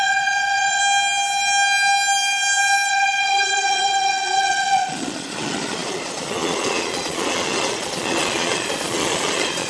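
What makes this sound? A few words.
train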